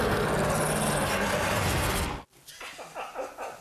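Horror film trailer soundtrack: a loud, dense rumbling mix with a low drone, cutting off abruptly about two and a half seconds in. Faint voices follow.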